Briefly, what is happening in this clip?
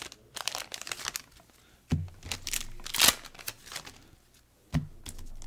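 Hockey card pack wrappers crinkling and tearing and cards being handled, in several short bursts.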